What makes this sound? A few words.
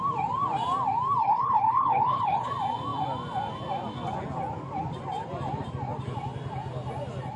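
siren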